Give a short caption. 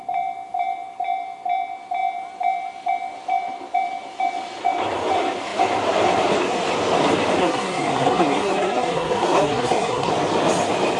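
Japanese level-crossing warning bell (Tobu 'sound C') ringing as a steady repeated ding.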